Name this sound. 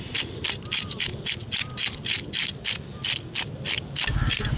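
fish scaling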